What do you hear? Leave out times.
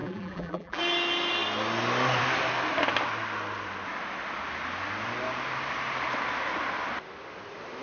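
Car engines through their exhausts in three quick clips. First a parked car is revved hard with a few sharp crackles.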